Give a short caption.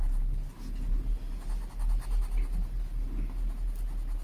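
Coloured pencil rubbing faintly on paper in short, uneven shading strokes as a flower petal is filled in, over a low steady hum.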